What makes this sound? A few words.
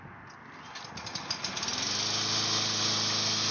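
lawn mower engine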